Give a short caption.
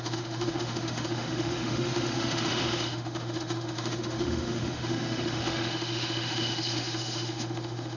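Wood lathe running with a steady hum while a gouge cuts the face of a spinning cherry-burl plate blank.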